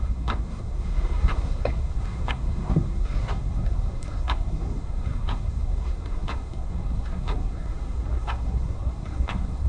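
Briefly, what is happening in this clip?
Typing on a computer keyboard.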